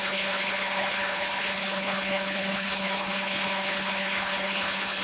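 Electric kitchen appliances, a blender and a stand mixer, running together with a loud, steady motor whine over a constant low hum. Everything stops suddenly at the very end as they are switched off.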